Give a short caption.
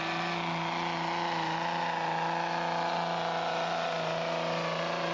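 Dodge Ram pickup engine running hard at high, steady revs while pulling a sled down the truck-pull track, its pitch holding level.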